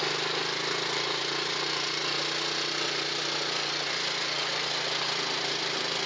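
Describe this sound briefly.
Heavy rain and tyres splashing through floodwater, over the steady drone of a vehicle engine that rises and falls a little in pitch.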